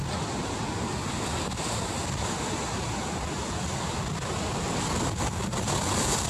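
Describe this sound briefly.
Storm surf breaking against a breakwater, with wind buffeting the microphone: a loud, steady rush of noise with a heavy low rumble.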